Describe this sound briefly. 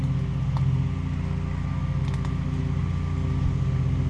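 A steady low mechanical drone, like a motor or engine running, with a humming pitch that swells and eases slightly. A few faint sharp clicks sound over it.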